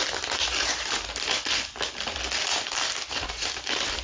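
Sheets of paper rustling as they are handled and shuffled: an irregular run of crisp crackles.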